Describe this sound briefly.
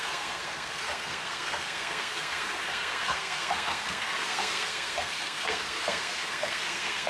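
Chicken and vegetable stir-fry sizzling in a frying pan, with a utensil stirring it and now and then clicking against the pan.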